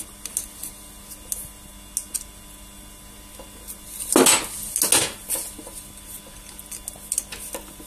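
Small screwdriver turning a screw into a plastic wire terminal block: faint light clicks and scrapes, with two louder brief rustling clatters of handling a little over halfway through.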